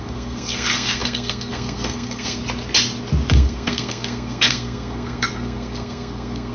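Scattered light clicks and taps of small metal hand tools being handled, over a faint steady hum.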